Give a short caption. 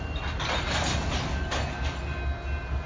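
Freight train of covered hopper cars giving a steady low rumble.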